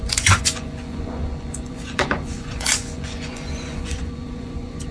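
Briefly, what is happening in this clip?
Scattered small clicks, taps and paper rustles as hands handle kraft cardstock and press clear tape down over a metal brad.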